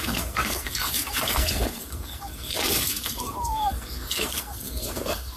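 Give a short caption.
Water splashing and dripping in a plastic gutter fed by a garden hose while a kitten drinks from it, with a few louder irregular splashes.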